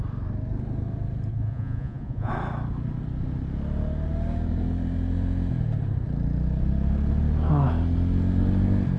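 Motorcycle engine running under way, its note climbing as the rider accelerates, dipping briefly at a gear change near the middle and climbing again. Two short rushes of noise come at the start and about two and a half seconds in.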